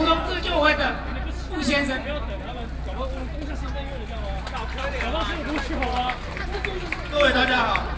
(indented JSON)
{
  "title": "Ketagalan Boulevard, Zhongzheng District - Speech",
  "date": "2013-08-18 20:56:00",
  "description": "Protest, Self-Help Association of speech, Sony PCM D50 + Soundman OKM II",
  "latitude": "25.04",
  "longitude": "121.52",
  "altitude": "8",
  "timezone": "Asia/Taipei"
}